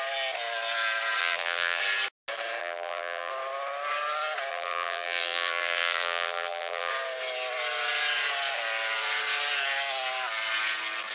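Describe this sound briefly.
Several MotoGP racing motorcycles' four-stroke engines revving hard as they pass on track, each note climbing through the gears and falling away, overlapping one another.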